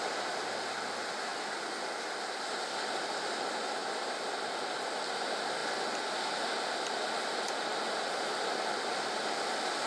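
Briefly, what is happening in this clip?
Steady rush of surf breaking on the beach, mixed with shallow stream water running over stones.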